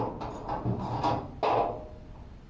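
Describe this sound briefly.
Steel parts of a flail mower's shipping frame being handled.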